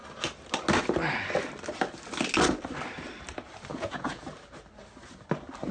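Cardboard shipping box being torn open by hand: ripping and crinkling of the flaps, with two sharp rips about a half and two and a half seconds in, dying away near the end.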